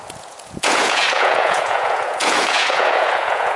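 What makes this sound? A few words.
rifle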